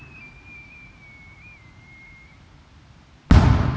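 A fireworks aerial shell rising with a thin whistle that falls slowly in pitch for about two and a half seconds. About three and a half seconds in, the shell bursts with a loud boom that rumbles on afterwards.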